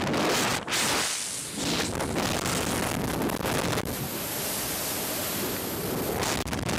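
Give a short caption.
Rushing wind blasting the body-mounted camera's microphone of a skydiver in freefall, loud and unbroken.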